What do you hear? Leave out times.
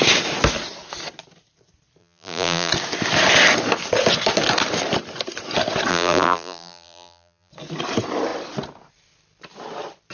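Unboxing handling noise: a cardboard box and the packaging inside rustled, scraped and crinkled in several bursts with short pauses between.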